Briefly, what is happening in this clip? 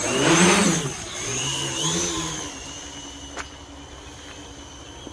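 Quadcopter with Racerstar BR2212 1000KV brushless motors and 10-inch propellers humming in flight.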